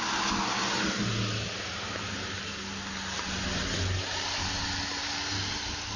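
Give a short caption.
A motor vehicle passing close by.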